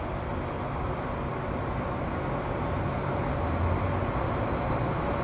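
Steady rushing hum inside a stopped subway car, its ventilation and onboard equipment running while it stands at the station.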